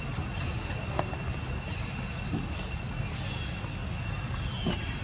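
Insects shrilling steadily in several unchanging high tones over a low background rumble, with a few faint clicks.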